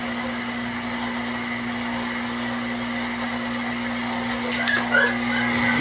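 MaxiPro electric water pump motor running with a steady hum, just switched back on; it is spinning without drawing water because air is still trapped in the suction pipe. A dog yips a few times near the end.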